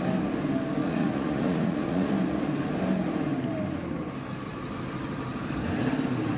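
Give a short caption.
Ford bus engine running, heard from inside the cab, its pitch rising and falling again and again.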